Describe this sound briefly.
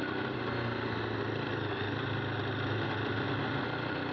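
KTM 990 Adventure's V-twin engine running steadily under way.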